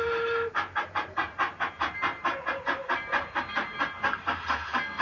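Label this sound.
steam locomotive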